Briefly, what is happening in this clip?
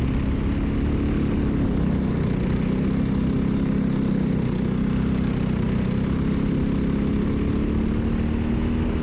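Briggs & Stratton LO206 single-cylinder four-stroke kart engine at racing revs, heard onboard.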